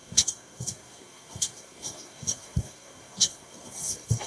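Short, quiet scratchy strokes of a Stampin' Blends alcohol marker's nib on cardstock, coming irregularly and a little louder near the end.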